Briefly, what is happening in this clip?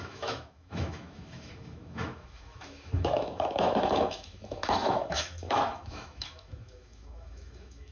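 Kitchen handling noises while Brussels sprouts are trimmed and cleaned: rustling, light clicks and clinks of hands, knife, metal colander and bowls.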